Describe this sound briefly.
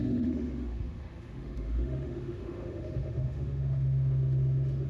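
Ford Mustang's engine rumbling as the car pulls away at low speed.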